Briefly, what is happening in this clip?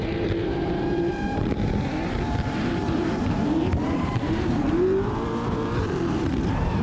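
Drift car engines revving up and down again and again, with tyres squealing as the cars slide, over a steady rushing noise.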